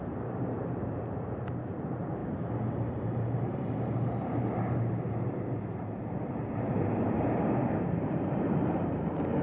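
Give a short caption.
Boeing 777 twin-engine jet airliner passing overhead.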